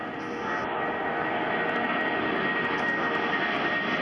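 Jet engines of a four-engined British Airways Boeing 747 climbing out overhead after takeoff. The engine noise grows louder over the first second or so and then holds steady, with a faint high whine running through it.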